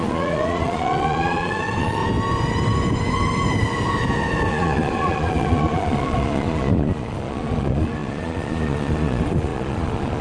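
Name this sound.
fire engine siren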